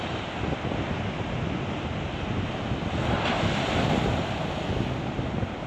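Surf breaking and washing over rocks, one wave crashing louder about three seconds in, with wind buffeting the microphone.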